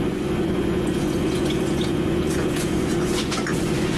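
Milk being poured into a stainless steel saucepan onto the dry sugar and cornstarch, a steady trickle of liquid.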